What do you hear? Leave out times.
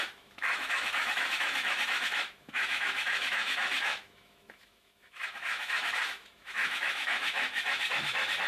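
Orange peel being grated on a flat metal hand grater.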